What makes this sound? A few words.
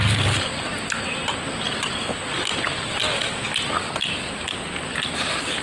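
eating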